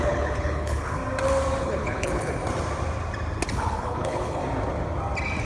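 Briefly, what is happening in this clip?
Badminton rackets striking shuttlecocks in short, sharp smacks at irregular intervals, mixed with people talking.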